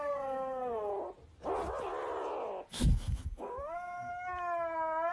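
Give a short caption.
Domestic cat yowling: two long, drawn-out calls.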